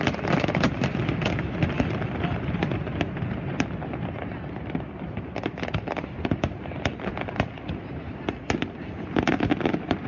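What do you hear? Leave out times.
Aerial fireworks display: a continuous barrage of shells bursting.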